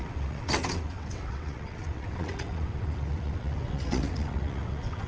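Street food stall noise: a steady low rumble with four short, sharp clinks spread through it.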